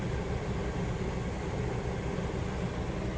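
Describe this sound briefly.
New Coleman Mach rooftop air conditioner starting up and running.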